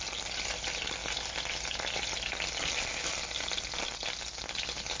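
Hot oil and rendered chicken-thigh fat sizzling steadily in a frying pan on medium-low heat, with fine crackles.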